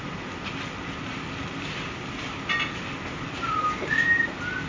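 Bánh xèo batter sizzling in a nonstick frying pan as the pancake is folded with a spatula, with a short squeak about two and a half seconds in. In the second half, a run of five short whistled notes sounds over the sizzle and is the loudest sound.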